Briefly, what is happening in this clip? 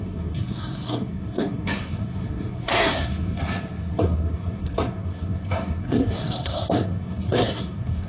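Metal parts of a dismantled engine water pump, its cast housing and drive gear, being handled and set down: about ten irregular sharp clinks and knocks.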